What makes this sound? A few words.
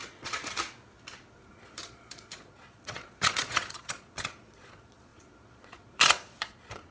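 baking paper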